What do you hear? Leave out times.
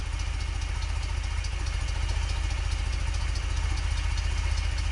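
A 1981 DeLorean DMC-12's PRV V6 running just after a cold start.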